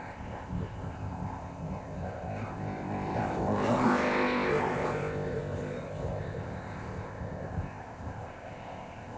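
Small petrol engine of lawn-care equipment running steadily, its pitch wavering, growing louder about three and a half to five and a half seconds in as it comes close, then easing off.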